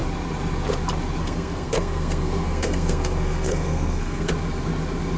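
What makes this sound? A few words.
hatchet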